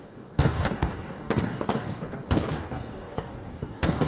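Aerial fireworks shells bursting: a series of sharp bangs, the loudest about half a second, one and a half, two and a half and four seconds in, with smaller pops between.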